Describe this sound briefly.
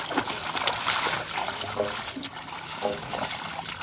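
Hands splashing and squelching in shallow muddy water, groping through mud and water hyacinth, with an uneven run of small splashes and trickles.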